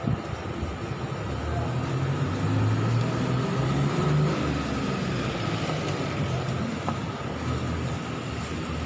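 A motor vehicle's engine running nearby, a low steady hum that grows louder about one and a half seconds in, over outdoor traffic noise.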